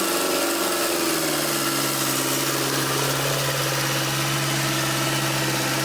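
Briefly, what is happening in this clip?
Outboard motor with its cowling off, running on a garden-hose flushing hookup.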